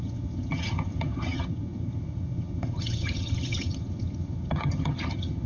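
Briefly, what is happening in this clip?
Hot broth poured from a cup in several short pours onto rice and green fava beans in a cooking pot, over a steady low hum.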